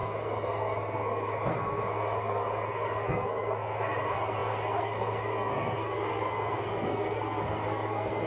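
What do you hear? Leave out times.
Engine of a track-laying machine running steadily, a constant low hum with an even drone above it.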